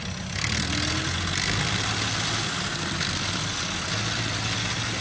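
Kubota rice combine harvester running, its diesel engine a steady low hum, with a rushing noise coming up over it about half a second in.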